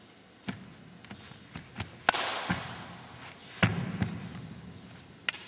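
A child's wushu footwork on a carpeted competition floor: feet landing and stamping in dull thuds, the loudest about three and a half seconds in, with two sharp smacks, about three seconds apart, that ring on in the large hall.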